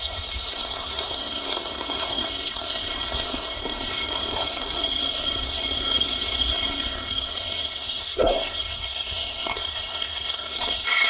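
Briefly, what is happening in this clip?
Steady stream of water from a 24 V DC solar pump pouring out of a pipe onto grass.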